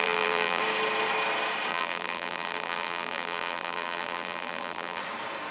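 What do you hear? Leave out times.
Startrite H250A horizontal metal-cutting bandsaw running, its blade sawing through the side walls of rectangular metal tubing under a coolant stream.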